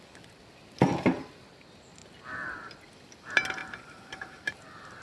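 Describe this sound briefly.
A slotted steel ladle knocking and clinking against the rim of a large metal frying pot a few times while fried chilli bajji are lifted out of the oil.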